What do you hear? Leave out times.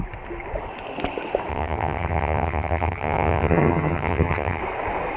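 Underwater water noise.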